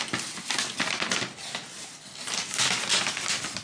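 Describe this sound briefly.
A person biting and chewing a turkey wrap with lettuce in it: irregular crunches and wet mouth clicks.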